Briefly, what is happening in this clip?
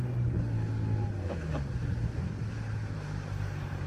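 A boat's motor running.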